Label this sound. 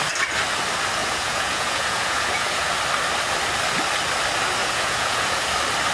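water fountain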